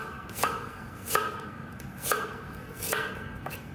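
Kitchen knife chopping fresh ginger into coarse pieces on a cutting board. About six unhurried, evenly spaced chops, roughly one every three-quarters of a second, each with a short ring.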